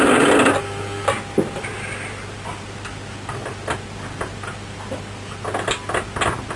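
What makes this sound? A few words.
model crane motor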